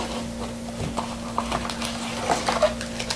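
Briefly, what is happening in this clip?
Cardboard hobby box being opened by hand and its foil-wrapped trading card packs handled.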